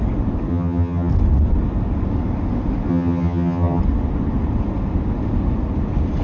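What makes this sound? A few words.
car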